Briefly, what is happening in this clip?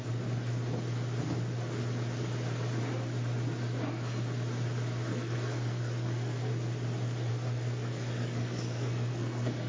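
Oil-water separator rig running, its water-well pump pushing the oil and water mix through with a steady low mechanical hum.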